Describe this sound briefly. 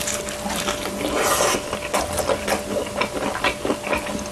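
Close-miked biting and chewing of crispy pan-fried Korean potato pancake (gamja-jeon): a dense run of irregular crisp crackles and wet chewing, with louder bursts of crunching now and then.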